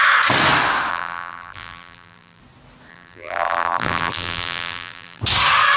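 Kendo sparring: sharp impacts of bamboo shinai strikes and stamping steps on a wooden floor, with loud shouted kiai, echoing in a large hall. One shout and a strike come at the start, two strikes come about three and a half seconds in, and a hard strike near the end opens a long drawn-out shout.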